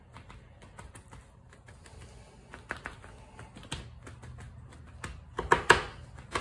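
Paper towel patting raw chicken thighs on a metal sheet pan: a run of light pats and paper rustles, with a louder cluster of pats about five and a half seconds in.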